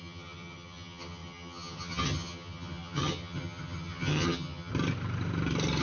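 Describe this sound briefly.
Mahindra tractor's diesel engine idling.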